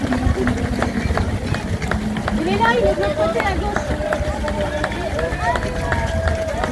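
Footsteps of a large pack of marathon runners on wet asphalt, a dense stream of footfalls. Voices talk over them from about two and a half seconds in.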